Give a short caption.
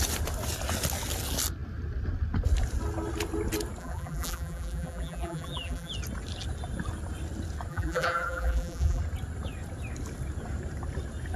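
Hands groping and splashing in a shallow, muddy rain-water channel while water trickles, with a few sharp splashes as a catfish is grabbed and struggles in the water.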